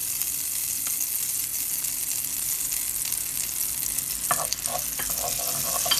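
Butter, oil and garlic sizzling in a hot nonstick frying pan, the sizzle growing a little louder near the end. A wooden spoon stirs through the fat in the second half, adding small scraping sounds.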